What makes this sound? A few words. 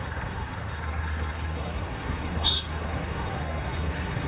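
vehicle engine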